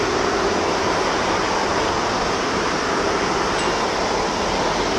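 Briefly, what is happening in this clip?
Boeing 777-200ER's twin jet engines at taxi power as the airliner rolls past: a steady rush of engine noise with faint held tones.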